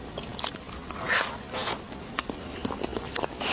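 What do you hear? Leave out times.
Close-miked eating sounds of chocolate cake: irregular chewing, lip smacks and small clicks, some from the metal spoon.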